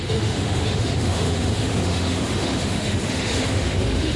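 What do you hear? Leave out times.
A crowd of broiler chicks peeping without pause, a dense chorus of short, high, downward-sliding peeps, over a steady low hum.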